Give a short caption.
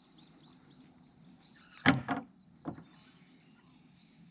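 A few sharp knocks on an aluminium boat while a hooked fish is played and the landing net is worked at the side of the boat.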